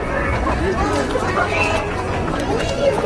children's day in ub, everyone is walking to the amusement park